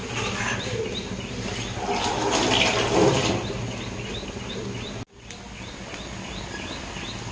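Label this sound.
frying batter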